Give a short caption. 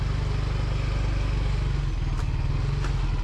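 Motorbike engine running at low speed, a steady low rumble.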